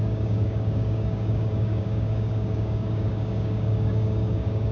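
Steady cabin noise inside an Embraer 175 airliner in flight: the drone of its GE CF34 turbofan engines and rushing air, with a strong low hum and a couple of steady higher tones running through it.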